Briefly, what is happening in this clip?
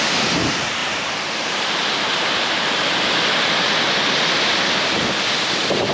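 Storm-force wind blowing hard in steady gusts, a continuous rush of noise with wind buffeting the microphone.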